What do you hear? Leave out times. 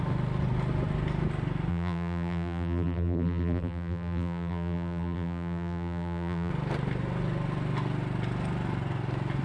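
Road vehicle engine running steadily on the move.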